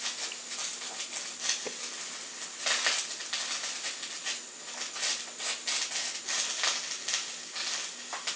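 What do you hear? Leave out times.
Small stainless steel pot clinking and knocking irregularly as a baby handles it on a tiled floor, with repeated light metallic taps and scrapes.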